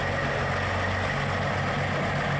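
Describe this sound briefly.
Diesel semi-truck engines idling and running at low speed.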